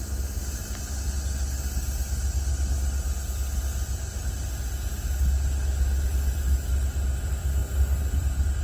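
Wind buffeting the microphone: a low, gusting rumble that grows stronger about five seconds in.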